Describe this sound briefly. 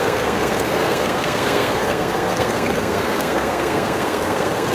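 Steady rush of running water, an even unbroken noise with no change in level.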